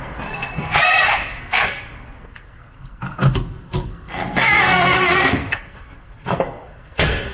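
Cordless drill driving screws through metal pipe clamps into a camper's underside. The motor whirs in two short runs, one about half a second in and a longer one near the middle, followed by a few sharp knocks near the end.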